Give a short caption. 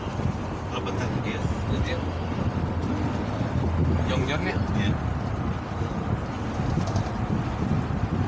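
Steady road and engine noise inside a car's cabin at highway speed, a low rumble throughout.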